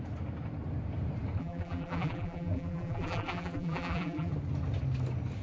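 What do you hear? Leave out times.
City bus running, heard from inside the cabin: a steady low drone that shifts in pitch with speed.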